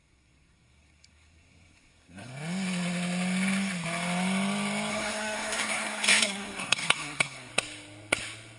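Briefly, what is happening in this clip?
Nissan 240SX drifting past close by: a faint approach.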